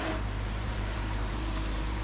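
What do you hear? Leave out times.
Steady motor hum and churning water from pond paddlewheel aerators, with a few sharp clicks.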